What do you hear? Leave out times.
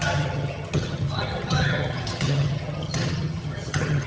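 Basketball being dribbled on a hardwood-style gym floor during a game: repeated irregular thuds of the ball and players' footfalls, over indistinct voices from players and spectators.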